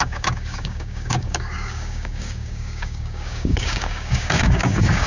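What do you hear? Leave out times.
Renault Megane 1.9 dCi diesel engine idling steadily just after a −23°C cold start, first muffled inside the cabin under clicks and rattles of handling.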